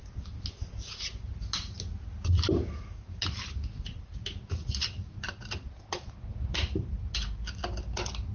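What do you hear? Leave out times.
Scattered light metallic clicks and a few dull knocks.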